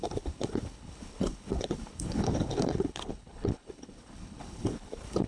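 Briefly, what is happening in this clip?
A climber moving through snow, making irregular crunches and scrapes as boots, a gloved hand and an ice axe push into it close to the microphone.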